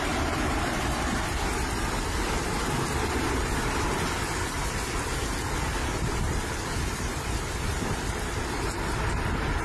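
Wind and rain from a nearby tornado, a steady rushing noise with no let-up, swelling in a stronger gust near the end.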